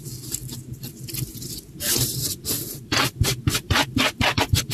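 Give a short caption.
Layered paper flower cutouts rustling and crinkling as they are handled and set down on a wooden table.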